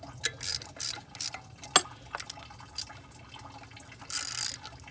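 Hand ratchet clicking in short, irregular runs as small thermostat-housing bolts on a 6.7 Cummins are snugged down a little at a time. A single sharp click about one and a half seconds in is the loudest sound, and a brief raspy burst comes about four seconds in.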